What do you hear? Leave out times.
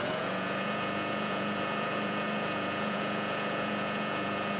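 Husqvarna riding mower running with its cutter deck engaged and raised, spinning the blades to air-dry the deck after a washout.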